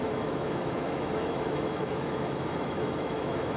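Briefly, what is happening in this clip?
Boeing 717-200's Rolls-Royce BR715 turbofan heard inside the cabin from a window seat right beside the rear-mounted engine. It makes a steady jet drone with a strong constant hum, unchanging throughout.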